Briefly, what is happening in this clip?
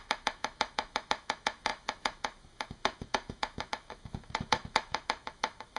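Fingertips tapping on a clear textured plastic sheet.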